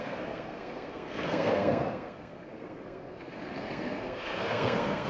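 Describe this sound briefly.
Small sea waves breaking in the shallows and washing up a sandy beach.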